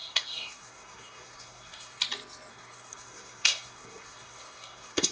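A few scattered sharp clicks of a plastic Transformers Starscream action figure being handled and swung about, over faint room noise.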